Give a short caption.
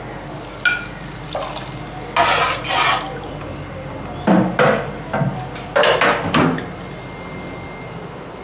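Onions and garlic sizzling in hot oil in a pan as they are stirred.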